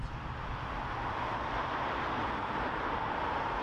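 Passenger train running: a steady low rumble with a rushing noise that grows louder over the four seconds.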